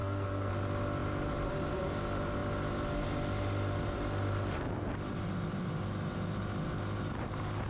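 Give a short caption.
Lifan KPX 250 single-cylinder motorcycle engine running steadily at cruising speed, mixed with wind and road noise while riding.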